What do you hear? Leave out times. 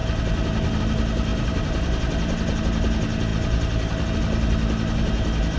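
Helicopter's turbine engine and rotor running steadily in flight, heard inside the cabin with its door open.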